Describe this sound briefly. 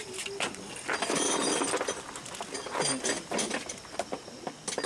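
Small metallic clicks and clinks of a break-action dart gun being handled while a syringe dart is loaded into it.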